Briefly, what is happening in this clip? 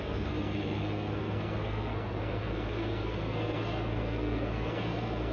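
Steady engine and tyre-on-road noise heard from inside a vehicle's cabin while driving on an expressway, a constant low hum under road rumble.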